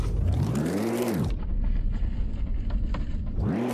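Low, steady rumble of a car engine heard inside the cabin. Two rising-then-falling swooshes cross it, one about a second in and one near the end.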